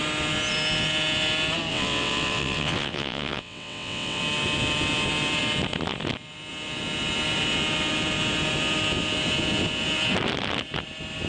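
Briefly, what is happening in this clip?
Rieju SMX 50 cc two-stroke moped engine on its standard exhaust, heard onboard while riding. The engine note climbs through the gears and drops back at each shift, several times, and a few brief thumps cut in.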